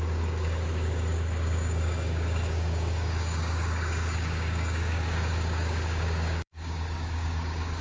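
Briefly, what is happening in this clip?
A tracked excavator's diesel engine running at a steady idle, a constant low hum broken by a few brief gaps.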